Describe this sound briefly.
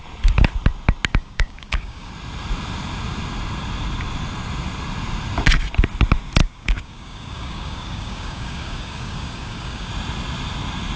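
Whitewater rapids of a mountain river rushing steadily.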